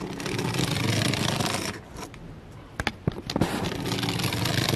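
The small solar-powered motor and plastic gearbox of a kit-built solar toy car whirring as it runs on a wooden table, stopping about two seconds in, with a few clicks, then running again.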